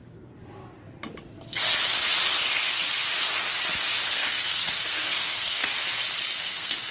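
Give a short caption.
Marinated climbing perch (koi fish) sizzling in hot mustard oil in a kadai.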